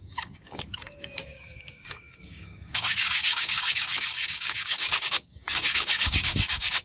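Steel karambit blade edge being hand-sharpened with sandpaper on a wooden stick: rapid back-and-forth rasping strokes in two spells, the first about two and a half seconds long and the second about a second, after some light clicks.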